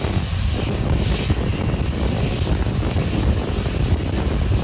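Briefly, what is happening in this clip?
Distant rumble of a climbing Starship SN8 rocket's three Raptor engines: a steady, low roar without a break.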